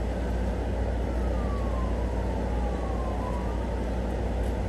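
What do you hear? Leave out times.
A distant emergency-vehicle siren wailing.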